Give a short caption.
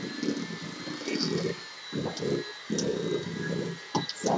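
Electric hand mixer running, its beaters churning a thick cream cheese and whipped topping filling in a stainless steel bowl: a steady high motor whine over uneven, surging churning sounds as the beaters work through the mixture.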